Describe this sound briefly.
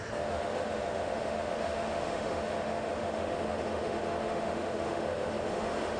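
Gyroplane engine running steadily in flight, heard close on board.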